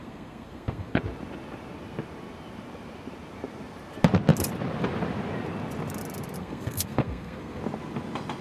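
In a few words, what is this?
fireworks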